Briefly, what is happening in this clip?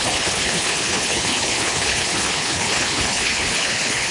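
Steady rush of water spilling over a low stone dam's spillway onto flat rocks.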